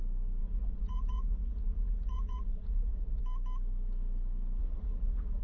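Honda BF150A outboard running in trolling mode, a steady low drone, while the troll-control button beeps as the troll speed is bumped up: three double beeps a little over a second apart. The engine is being stepped up from about 600 RPM toward about 950 RPM.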